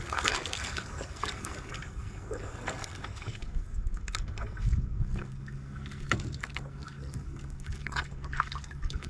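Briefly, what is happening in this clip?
Kayak paddle strokes in calm water: blades dipping and pulling, with drips and small splashes.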